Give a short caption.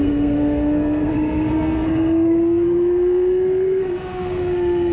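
Onboard sound of a race motorcycle's engine held at high revs under a steady rush of wind noise.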